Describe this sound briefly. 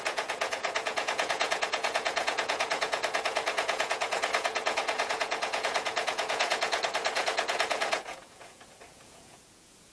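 Sewing machine stitching in a fast, even rhythm, likely running down the sides of fabric handles.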